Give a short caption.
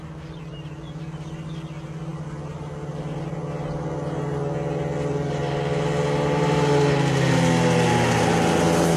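Two kid karts' small two-stroke engines running at speed.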